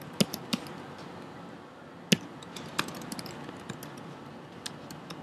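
Typing on a computer keyboard: irregular key taps, a few of them sharper and louder than the rest, over a faint steady hiss.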